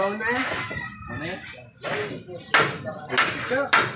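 Hammer strikes on the wooden roof frame: three sharp blows in the second half, after a short pitched call near the start.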